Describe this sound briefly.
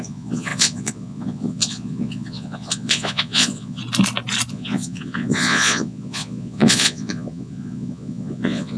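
Crunchy slime heavily loaded with small tube-shaped plastic beads being squeezed and kneaded by hand: faint, irregular clicking and crackling as the beads press and rub against each other.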